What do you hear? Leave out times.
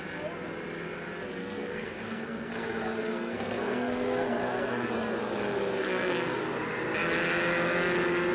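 Engines of several compact sedan race cars running around an oval track, their pitch rising and falling as they go through the turns.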